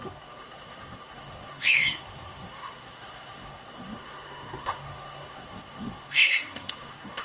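A person sipping cola from a glass: three short sips, two close together early and one about six seconds in.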